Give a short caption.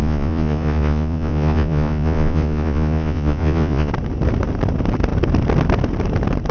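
Wind rushing over the microphone of a Triumph Tiger 800 XCx motorcycle riding at road speed, with the bike's three-cylinder engine running steadily underneath.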